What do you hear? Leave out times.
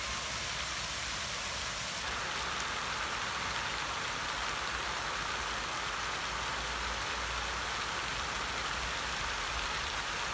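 Fountain jets, a ring of arcing sprays and a central jet, splashing steadily into a shallow pool: a constant hiss of falling water.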